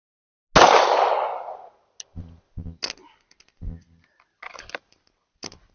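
A single 9 mm pistol shot from a Glock 19 firing a Federal Hydra-Shok hollow point, about half a second in, with an echo that fades over about a second. A few faint knocks follow.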